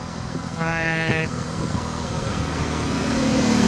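Road vehicle noise that grows louder toward the end, with a short steady horn-like tone about a second in and a steady low hum near the end.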